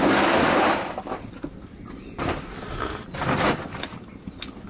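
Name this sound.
knocking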